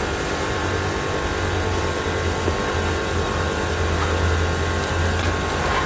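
Steady low background hum, with two sharp clicks, one about two and a half seconds in and a louder one about five and a half seconds in, as spark plug wire boots are pulled out of a Honda B16A's valve cover.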